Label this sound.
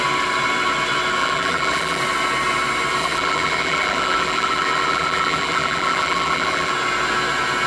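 milling machine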